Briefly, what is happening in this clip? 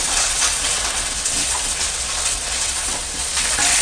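Diced onion sizzling in a hot stainless steel sauté pan: a steady, fairly quiet hiss with a few small crackles.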